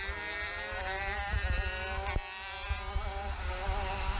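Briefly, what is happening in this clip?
Racing kart engine heard onboard, its revs rising and falling through the corners.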